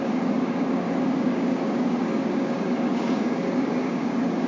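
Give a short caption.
Steady drone of heavy marine machinery with a constant hum, with three brief hisses along the way.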